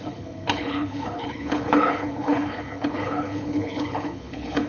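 A metal ladle stirring undissolved sugar and water in a non-stick kadhai, giving irregular gritty scrapes and light taps against the pan as the sugar syrup is being melted.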